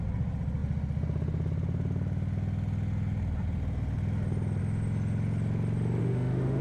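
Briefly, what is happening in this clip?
Harley-Davidson touring motorcycle's V-twin engine running at low speed with its lumpy, pulsing beat.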